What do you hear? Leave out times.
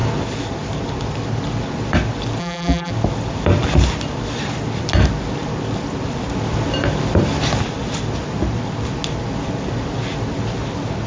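Wooden spatula stirring thick churro dough in a glass mixing bowl, with scattered knocks and taps of the spatula against the glass.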